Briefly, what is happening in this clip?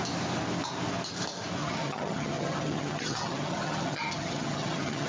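Steel ladle stirring and scraping in a wok of frying chicken gravy, with frequent irregular metallic clicks and knocks against the pan, over a steady low hum.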